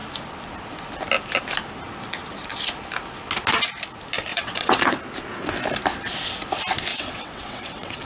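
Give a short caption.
Craft tools tapping, clicking and scraping on card and a cutting mat as the corners of a card-covered chipboard piece are pushed in with a bone folder and a metal stylus.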